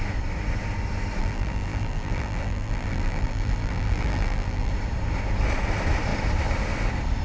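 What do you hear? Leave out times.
Kawasaki ZX-10R's inline-four engine running on the move, under heavy wind rush over the microphone.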